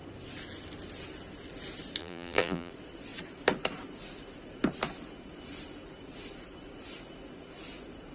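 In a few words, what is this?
spoon and bowl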